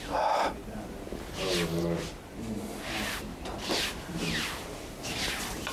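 Low, indistinct voices in short snatches, with one louder burst about half a second in and a single sharp knock just before the end.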